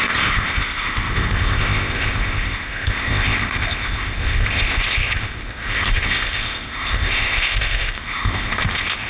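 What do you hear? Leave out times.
Rossignol S7 powder skis carving and scraping down firm snow on a gated race course, with a steady rush of wind over the body-mounted microphone.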